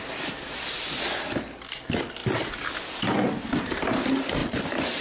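A cardboard shipping box and its foam- and plastic-packed contents being handled: rustling and scraping with a few light knocks.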